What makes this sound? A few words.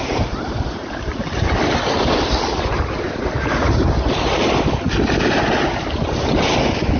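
sea waves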